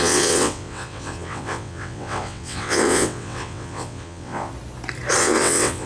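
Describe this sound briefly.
A person eating chicken noodles.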